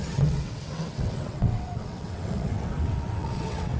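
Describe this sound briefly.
Racing jet boat running hard up through river rapids.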